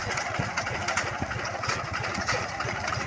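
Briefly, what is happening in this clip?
Captain 250 mini tractor's diesel engine running steadily under load as it pulls a weighted hoeing bar through the soil between groundnut rows.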